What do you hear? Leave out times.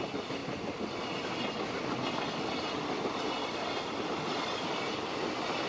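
Container flatcars of a freight train rolling past, a steady loud rumble and clatter of steel wheels on the rails.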